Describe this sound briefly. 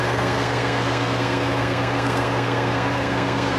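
Electric fan running steadily.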